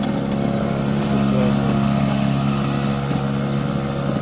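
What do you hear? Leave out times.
Small fuel-powered engine of a homemade mini tracked excavator running steadily at an even pitch while the machine swings its upper body round.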